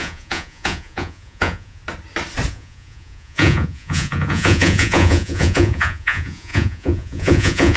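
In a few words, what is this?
spatula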